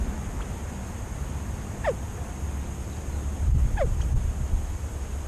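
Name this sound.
quail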